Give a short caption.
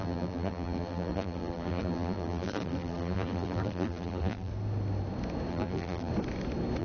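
Ford F-350 plow truck's V10 engine and drivetrain running, heard from inside the cab.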